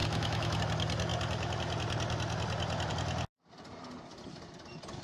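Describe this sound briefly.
Deutz D3006 tractor's air-cooled three-cylinder diesel engine running close up, loud, with a rapid, even firing beat.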